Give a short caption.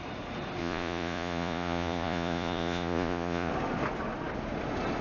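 Alstom Citadis 302 low-floor tram running past at close range.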